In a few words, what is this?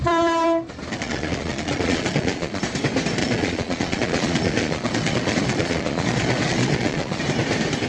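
passenger train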